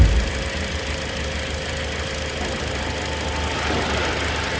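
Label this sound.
car engine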